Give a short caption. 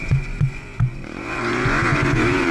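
Motocross bike engine revving up and backing off again and again through the lap, its pitch rising and falling, heard from a camera on the rider.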